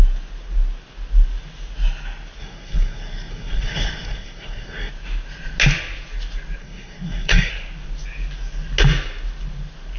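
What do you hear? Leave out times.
Sledgehammer blows on the steel beam of a Keiser sled forcible-entry simulator, driving the beam along its track.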